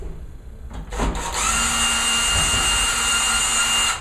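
Cordless drill-driver running at a steady whine for about two and a half seconds, backing a screw out of a sheet-metal dryer panel. It cuts off suddenly near the end, after a few light knocks as the bit is set in the screw.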